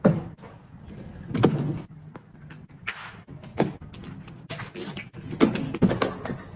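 A hard-shell plastic suitcase and a canvas tote bag being handled, with a string of separate sharp clicks and knocks and a few brief rustling swishes between them.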